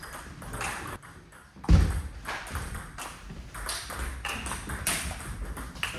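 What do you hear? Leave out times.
Table tennis rallies: the celluloid ball clicking repeatedly off the table and the rubber-faced bats, with several louder thuds among the hits.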